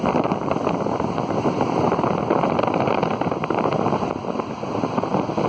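Heavy storm surf breaking and churning against coastal rocks, mixed with strong wind buffeting the microphone. The rushing noise is loud and continuous, swelling and easing slightly.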